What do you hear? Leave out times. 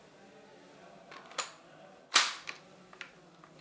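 Bolt-action rifle being handled: a dozen or so sharp, irregular metallic clicks and clacks as the bolt is worked and parts are fitted.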